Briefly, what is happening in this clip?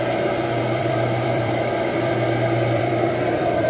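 Nautilus carpet extractor running while its hose and wand shampoo the carpet: a loud, steady motor drone.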